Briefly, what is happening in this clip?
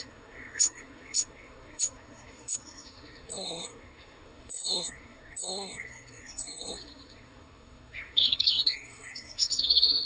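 European robin singing.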